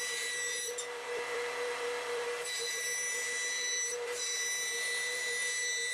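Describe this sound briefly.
Woodworking power tools running in turn.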